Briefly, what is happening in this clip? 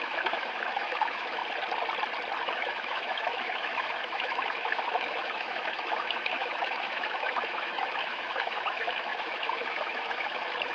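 Small stream running over a low rocky step, a steady rush and trickle of water with little splashes.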